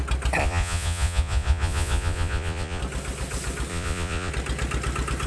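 A small engine running steadily at idle, a low, even chugging of about six beats a second.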